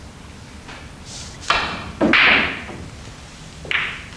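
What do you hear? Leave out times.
Snooker balls clacking on a table.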